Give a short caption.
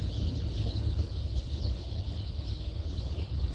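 Outdoor ambience.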